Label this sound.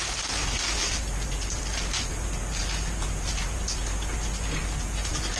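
handling noise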